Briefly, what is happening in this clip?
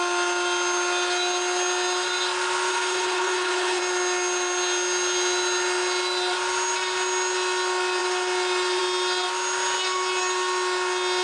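Handheld rotary tool spinning a thin burr bit at a steady speed, a constant whine at one pitch. The burr is being wiped against a wood block to clear melted 3D-printing plastic that has clogged it.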